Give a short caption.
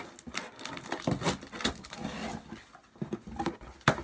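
Cardboard shipping box being forced open by hand without a knife.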